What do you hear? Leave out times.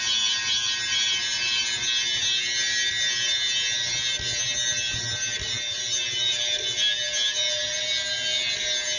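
Angle grinder grinding metal: a steady, high-pitched whine over a hiss that runs without a break.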